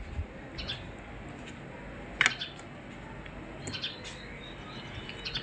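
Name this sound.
spoon on plate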